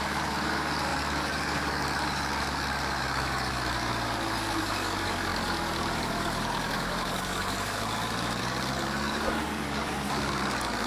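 Zetor tractor's diesel engine running under load, its revs sinking in the middle and climbing again toward the end, with a single knock near the end.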